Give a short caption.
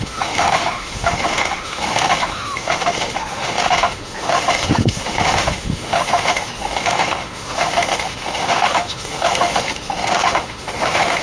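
Hand-held abrasive paper sanding a black-lacquered Burmese lacquerware vessel as it turns on a rope-driven wooden lathe.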